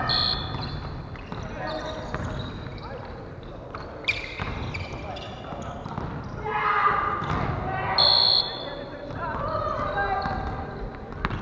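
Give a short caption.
Indoor volleyball being played: the ball being struck and hitting the floor, with players calling out to each other in a large, echoing gym hall.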